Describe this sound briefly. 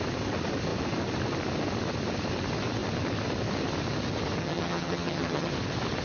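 Parkside PMB 1100 portable metal band saw running, a loud, steady, even noise that does not change.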